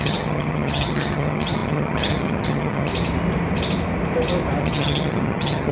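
Street ambience: a steady low hum and background noise under irregular short, high chirps, two or three a second.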